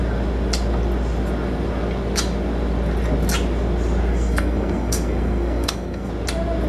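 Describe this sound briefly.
Close-up eating sounds: wet mouth smacks and clicks, about half a dozen sharp ones at irregular intervals, as fried chicken wing meat is picked off the bone and eaten and fingers are licked, over a steady low hum.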